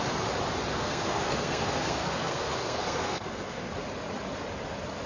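Water rushing out of outlet pipes at the base of a dam and churning into the river below: a steady rushing noise that drops suddenly in level about three seconds in.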